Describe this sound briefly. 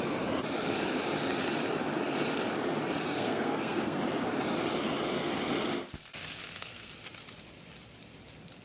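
Kitchen blowtorch flame running steadily as it caramelizes the sugar on top of a crème brûlée tart, lit with a sharp click just before.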